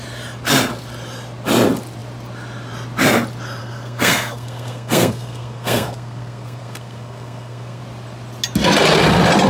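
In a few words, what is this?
blowing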